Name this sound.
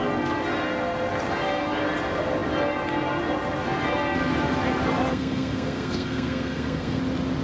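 fire truck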